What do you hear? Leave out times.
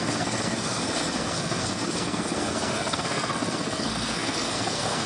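Mil Mi-17 helicopter's twin turboshaft engines and main and tail rotors running loud and steady as it settles from a low hover onto the ground and keeps running there.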